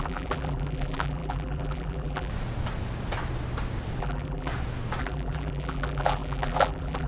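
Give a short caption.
Gigaminx puzzle layers clicking and clacking as they are turned, in irregular runs of small clicks with a few louder clacks. A low steady hum runs underneath.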